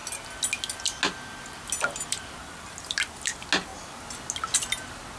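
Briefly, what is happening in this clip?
Electric heat gun switched on.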